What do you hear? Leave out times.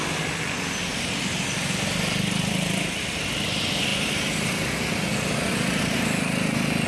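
A column of Vespa scooters riding past one after another, their small engines overlapping and rising and falling in pitch as each one goes by.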